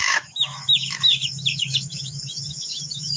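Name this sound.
chicken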